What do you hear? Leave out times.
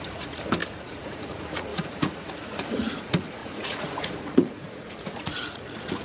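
Water slapping and sloshing against a boat's hull, with wind on the microphone and many short sharp clicks and knocks scattered throughout.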